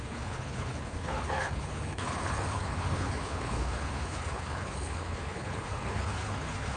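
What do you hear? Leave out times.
Steady low rumble of road and engine noise inside a car's cabin.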